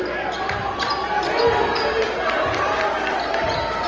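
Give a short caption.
Basketball dribbled on a hardwood court, repeated thuds in a large gym, under steady crowd chatter.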